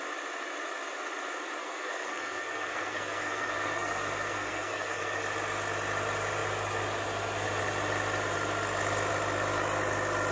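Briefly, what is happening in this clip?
Diesel engines of a Swaraj tractor and a JCB backhoe loader running together.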